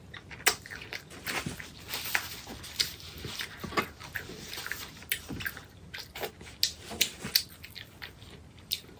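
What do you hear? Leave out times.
A person chewing a mouthful of rice: a quick, irregular run of small wet mouth clicks and smacks.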